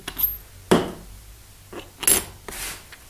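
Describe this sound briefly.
Small metal fittings from an oil-cooler sandwich plate kit clinking as they are handled and the larger threaded adapter is fitted to the plate. Light ticks.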